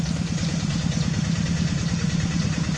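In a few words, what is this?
engine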